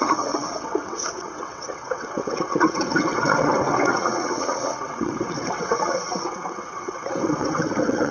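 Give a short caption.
Scuba diver breathing through a regulator underwater.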